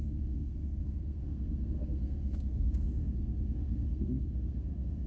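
Steady low rumble of a car heard from inside the cabin, with a couple of faint clicks about halfway through.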